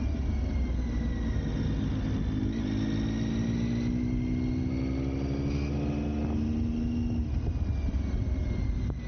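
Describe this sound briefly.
Motor vehicle engine under way.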